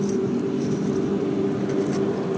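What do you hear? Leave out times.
A steady mechanical hum from an unseen motor, with faint clicks and rustles as a fish is handled in a wire-rimmed landing net.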